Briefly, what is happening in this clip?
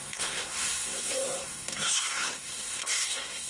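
A long metal ladle stirring and scraping a thin, sizzling curry in a large iron kadai over a wood fire. Metal knocks and scrapes come against the pan throughout.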